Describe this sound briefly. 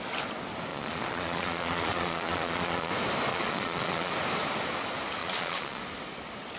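Ocean surf: waves breaking and washing up the shore, a rushing noise that rises and falls back in three long swells.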